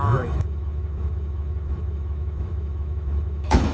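A sports car's engine idling with a steady low rumble, a man's voice briefly at the start, and a sudden loud thump near the end.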